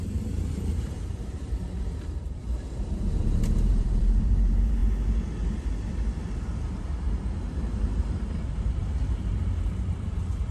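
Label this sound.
traffic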